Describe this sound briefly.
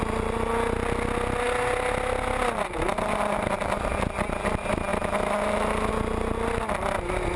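IAME Parilla 125cc two-stroke kart engine at race pace, heard from onboard. Its pitch climbs steadily down each straight and drops sharply into each corner, several times over.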